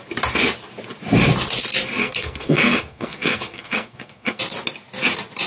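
A crunchy wrapped biscuit being bitten and chewed, in irregular crackly crunches, with some crinkling of its twisted wrapper.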